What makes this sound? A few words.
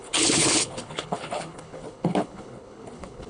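balloon pump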